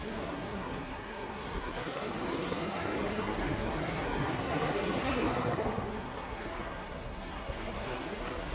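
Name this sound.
surf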